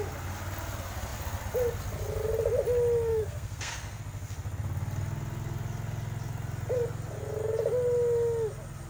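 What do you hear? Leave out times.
Tangerine-coloured puter (ringneck/Barbary) dove cooing: a short note.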